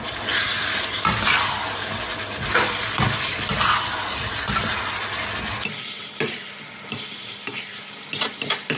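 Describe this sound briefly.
Slotted spatula scraping and knocking against a wok as chunks of beef and potato in curry paste are stir-fried, over a steady frying sizzle.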